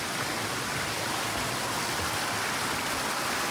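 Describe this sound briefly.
Rushing mountain brook flowing over rocks below a wooden footbridge: a steady water rush that grows a little louder as the bridge is crossed.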